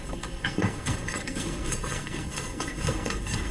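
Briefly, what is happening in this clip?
Suluguni cheese rubbed on a stainless steel box grater: irregular scraping strokes with light clicks of metal.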